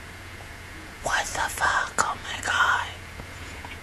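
A woman whispering a few words into a close microphone through her hand over her mouth, for about two seconds starting a little after a second in; otherwise only a low steady hiss.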